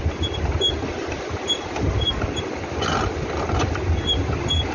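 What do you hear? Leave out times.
Hand-cranked metal squid roller press being turned by its large wheel, giving irregular runs of sharp clicks and clacks as it flattens grilled squid thin.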